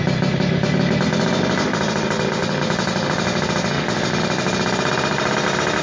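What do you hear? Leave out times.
Two-stroke single-cylinder Yamaha RX motorcycle running through an underbelly 'kobra' aftermarket exhaust.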